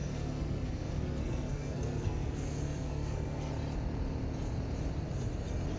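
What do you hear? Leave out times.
Motorcycle engine running steadily at cruising speed, with wind rush on the microphone.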